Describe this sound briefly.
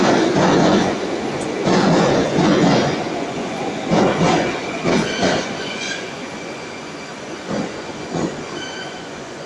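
Metro train wheels clattering over rail joints in paired beats that space out and fade as the train slows.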